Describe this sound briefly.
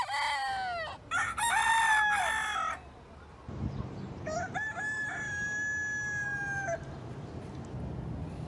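Roosters crowing: three long crows.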